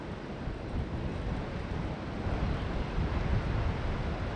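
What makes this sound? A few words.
wind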